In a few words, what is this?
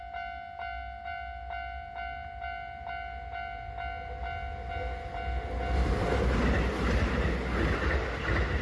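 level crossing bell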